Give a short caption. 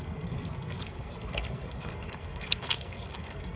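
Shallow creek water running and trickling through a landing net full of live fish, with scattered small splashes and clicks as the fish thrash in the net.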